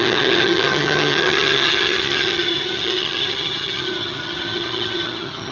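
Ford SuperVan 4's electric drive whining as the van rolls slowly past, a steady whine of several tones at once that eases off a little in the second half.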